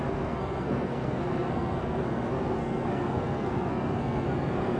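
Steady engine drone, an unchanging hum and rush of machinery noise with no breaks.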